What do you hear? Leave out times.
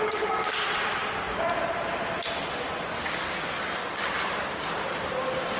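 Ice hockey play: several sharp clacks of sticks striking the puck and ice, with skate blades scraping, over arena crowd chatter.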